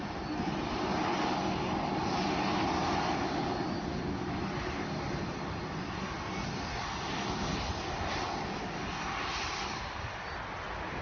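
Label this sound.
jet engine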